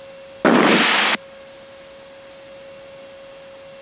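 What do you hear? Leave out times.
Cockpit intercom audio feed with a faint, steady thin tone and no engine noise.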